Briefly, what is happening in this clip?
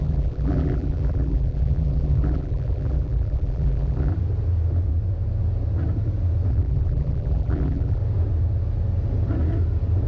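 MAN LE280B 4x4 truck's diesel engine running steadily at highway speed, a deep drone.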